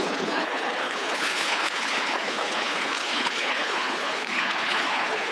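Ice hockey game sound: a steady din of the arena and skates on the ice, broken by sharp clacks of sticks and puck.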